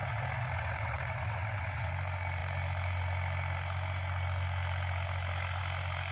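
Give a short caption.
Farm tractor's diesel engine running at a steady pitch as it pulls a tillage implement through dry soil, a constant low drone with no change in speed.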